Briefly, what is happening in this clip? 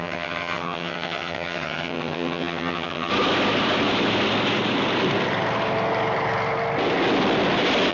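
Stock car engines at race speed with skidding tyres, one loud, steady wash of noise without breaks.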